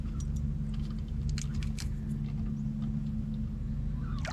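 A hooked fish is reeled in beside a canoe: scattered light clicks of rod and reel handling and small splashes at the surface, over a low steady rumble, with a short wavering squeak near the end.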